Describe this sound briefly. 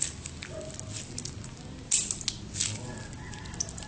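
Plastic pouch of white glue crinkling and clicking as it is squeezed out into a plastic cup, with scattered sharp clicks.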